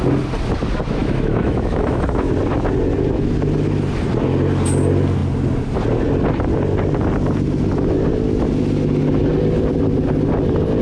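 Fishing trawler's diesel engine running steadily at sea, with wind buffeting the microphone and waves washing against the hull.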